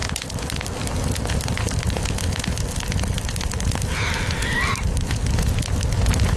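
Wood campfire burning, crackling and popping in many sharp irregular snaps over a low steady rumble of flame.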